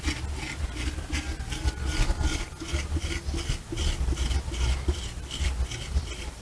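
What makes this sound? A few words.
clay scraping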